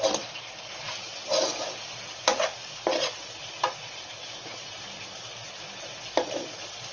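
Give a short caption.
Shrimp and garlic frying in oil in a pan, with a steady sizzle, while a metal spatula scrapes and knocks against the pan in irregular strokes as the shrimp are stirred.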